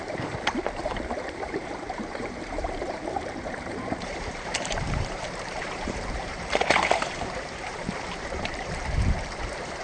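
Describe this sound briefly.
Shallow, rocky stream trickling steadily over stones.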